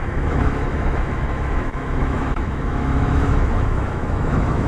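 Honda CB125 single-cylinder engine running steadily while riding, mixed with heavy wind and road noise.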